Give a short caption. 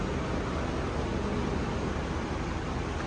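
Alexander Dennis Enviro 500 double-decker bus standing with its engine idling: a steady, even drone.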